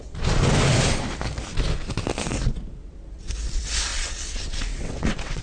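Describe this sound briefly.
Compressed baking soda crumbling and crunching between fingers: a dense crackling crunch with sharp snaps here and there. It comes in runs.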